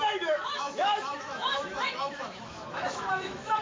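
Several voices talking and calling out over one another in a large hall, the chatter of spectators around the ring.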